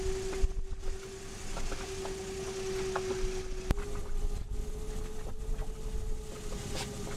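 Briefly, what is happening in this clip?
A motor running steadily, a droning hum that shifts slightly in pitch a few times, over a low rumble with scattered light knocks.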